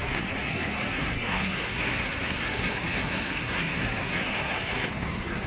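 The engine of a motorized outrigger boat (bangka) running steadily underway, with wind and water noise.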